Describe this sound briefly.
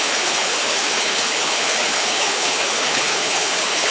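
Steady rushing of a small waterfall pouring into a river pool, an even, unbroken sound.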